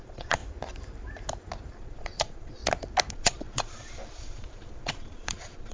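Fingers poking and pressing a soft homemade slime, making about ten short, sharp pops and clicks at irregular intervals, with a pause of about a second past the middle.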